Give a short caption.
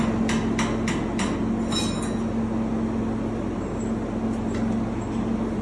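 Electric arc welding.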